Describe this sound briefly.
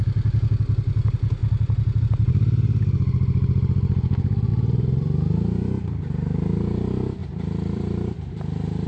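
Motorcycle engines passing close by, among them a silver Honda Transalp, revving up with rising pitch as they accelerate.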